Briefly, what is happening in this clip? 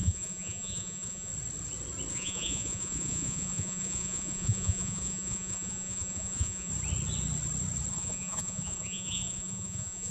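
A steady high-pitched insect drone, with scattered short high chirps.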